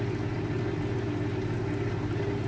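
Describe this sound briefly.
Fisher & Paykel Washsmart top-loading washing machine agitating a load in water: a steady motor hum with a fast, even churning rhythm that does not change.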